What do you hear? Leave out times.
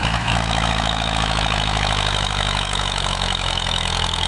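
Belarus tractor's diesel engine working hard under a heavy trailer load, straining enough to lift the front wheels.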